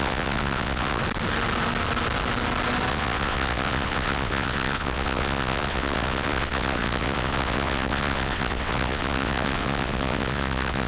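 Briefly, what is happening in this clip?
Loud, constant wind noise blasting the microphone of a keychain camera on a 2008 Honda CBR1000RR being ridden on the road. The bike's inline-four engine is heard faintly underneath, its pitch climbing a few times as it pulls through the gears.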